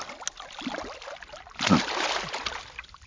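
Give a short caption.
Catfish thrashing and splashing at the water's surface as it is landed by hand, in irregular bursts.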